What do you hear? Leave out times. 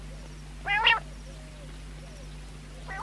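Quail calling.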